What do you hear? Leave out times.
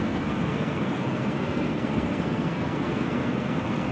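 Several small go-kart engines idling together in a steady low drone.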